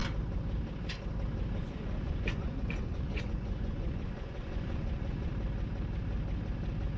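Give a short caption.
Deutz tractor's air-cooled diesel engine idling steadily.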